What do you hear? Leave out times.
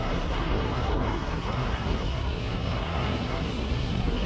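Motorcycle running at steady cruising speed on a highway, its engine note mixed with heavy wind rush on the microphone.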